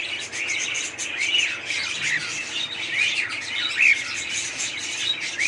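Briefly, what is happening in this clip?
A colony of small caged parrots chattering with many overlapping chirps and squawks.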